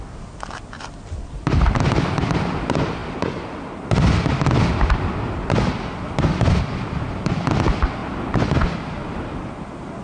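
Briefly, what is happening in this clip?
Aerial firework shells bursting in quick succession. A few scattered pops come first.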